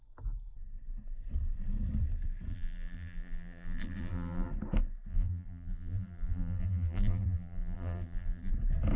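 Underwater recording of a spearfishing diver moving through water: a steady low rumble of water and movement against the camera housing, with a few sharp clicks and knocks, the loudest about four and five seconds in and a cluster near the end.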